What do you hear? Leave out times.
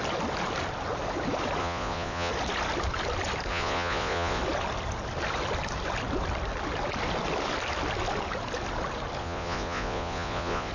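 Chicken cooking in a metal pot of tomato and onion sauce: a steady sizzling and bubbling, with a spoon now and then stirring and scraping against the pot.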